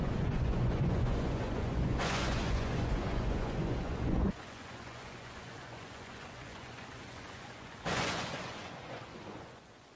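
Thunderstorm: steady heavy rain with two sharp thunderclaps, about one and a half and seven and a half seconds in. A deep rumble under the rain cuts off abruptly about halfway through.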